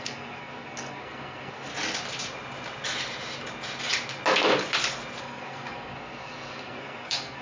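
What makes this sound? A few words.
vinyl decal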